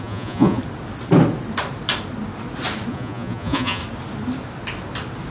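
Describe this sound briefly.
Irregular clinks and knocks of metal spoons against metal trays on a stainless steel work table as filling is scooped, about a dozen short hits.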